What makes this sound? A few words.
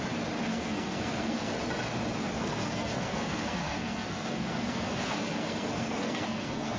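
freight train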